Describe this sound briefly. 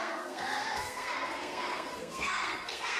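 Many children's voices at once, echoing in a large hall.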